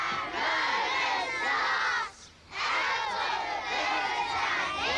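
A large group of children chanting a rhyme together, spoken as two loud phrases with a short break about two seconds in.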